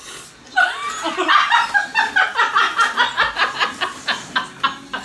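A woman laughing hard in a long fit of quick, rhythmic bursts, about four or five a second, starting about half a second in.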